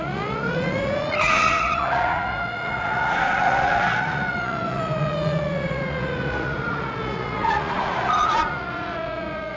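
Police car siren winding up to pitch and then slowly winding down, with tyres squealing three times as cars corner hard.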